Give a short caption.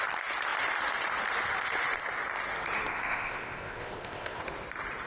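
Audience applause between points of a table tennis match.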